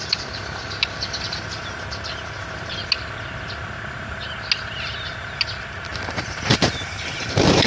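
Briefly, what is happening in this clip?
White-rumped shama hopping about a wire cage: sharp, scattered taps as it lands on the perch and bars, with wing flutters.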